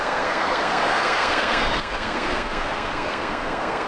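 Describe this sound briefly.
Steady rushing of wind on the microphone, swelling and easing, over the faint sound of a distant steam train running.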